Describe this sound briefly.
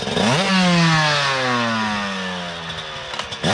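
Yamaha YZ125 two-stroke motocross bike engine.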